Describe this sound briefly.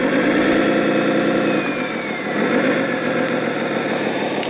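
Radio-controlled model Komatsu WA600-6 wheel loader running with a boulder in its forks, its engine sound chugging steadily.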